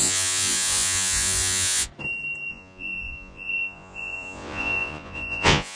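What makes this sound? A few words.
pressure washer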